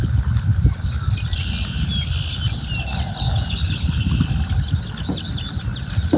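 Birds chirping with many short, high notes over a steady low rumble of wind on the microphone.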